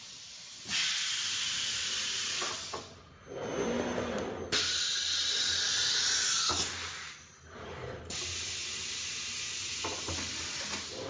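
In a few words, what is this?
tool changer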